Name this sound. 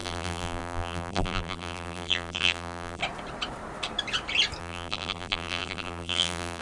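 canary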